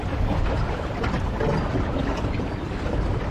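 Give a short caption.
Water washing along the hull of a small wooden sailing dinghy under way, with wind buffeting the microphone in a steady low rumble.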